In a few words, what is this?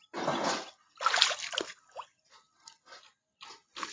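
wading water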